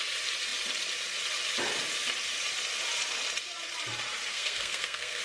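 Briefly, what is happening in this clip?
Food sizzling in hot oil in a stainless steel pot while it is stirred with a wooden spoon, with occasional knocks of the spoon against the pot.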